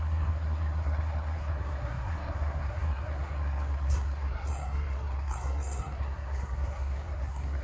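Pond-side evening ambience: a steady low rumble with a run of short, high chirps from a small animal a little past the middle.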